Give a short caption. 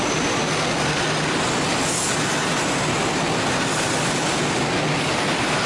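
Kintetsu 1422 series and 2610 series electric train rolling slowly along an underground platform: a steady rumble of wheels and running gear with a low motor hum, echoing in the station.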